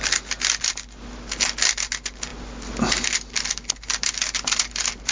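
YJ ChiLong 3x3 plastic speedcube being turned, its layers clicking in several quick bursts with short pauses. The cube is unlubricated and tightly tensioned: very dry, not as smooth as expected and very tight.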